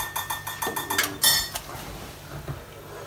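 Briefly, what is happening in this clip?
AEG Lavamat 50435 front-loading washing machine turning its wet load during the soak.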